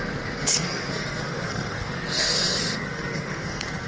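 Steady road and engine noise heard inside the cabin of a moving car, with a short cough near the start and a brief hiss a little past halfway.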